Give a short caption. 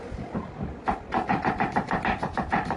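Kitchen knife slicing a red onion on a wooden chopping board.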